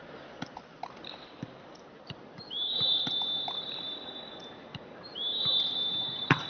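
Referee's whistle blown in two long, steady blasts about two seconds each, then a single sharp smack of a volleyball being hit shortly after the second blast. Faint scattered knocks of balls and feet on the court underneath.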